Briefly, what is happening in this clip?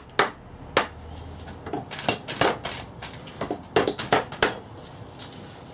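Short hammer taps on a manual gearbox's output drive shaft, knocking it out of the differential side of the case: about a dozen sharp knocks at uneven intervals.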